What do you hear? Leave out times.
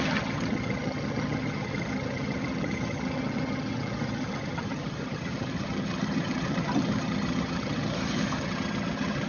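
Small boat's outboard motor running steadily at low trolling speed, a constant even hum.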